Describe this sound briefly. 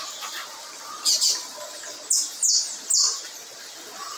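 Young brown-plumaged double-collared seedeater (coleiro) calling.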